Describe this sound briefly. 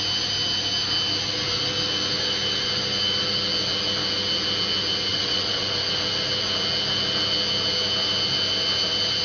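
Hoover front-loading washing machine running on its delicate cycle: a steady motor hum with high whining tones that hold level throughout.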